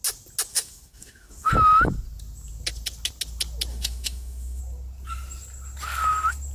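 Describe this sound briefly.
American Pit Bull Terrier puppies whimpering.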